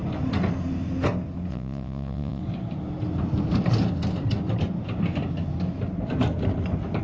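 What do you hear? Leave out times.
Caterpillar E200B hydraulic excavator's diesel engine running steadily under working load.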